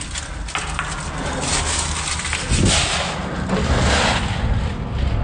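Dry leaves rustling and crunching under someone crawling through them, with two sharp clicks about a second in and a louder stretch of crunching around three to four seconds in, over a low steady rumble.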